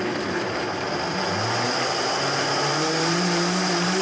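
Countertop blender running, puréeing carrot pieces in kombucha: a loud, steady grinding whir whose motor pitch rises about one and a half seconds in and then holds steady.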